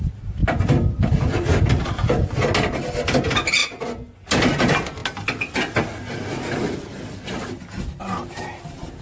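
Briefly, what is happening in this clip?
Irregular metal knocks, clunks and scraping as a turbocharger is handled and fitted onto the exhaust manifold.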